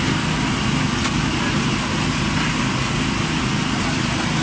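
Steady low mechanical hum, like a running engine, under a constant hiss of background noise, with two light clicks about a second in and near the end.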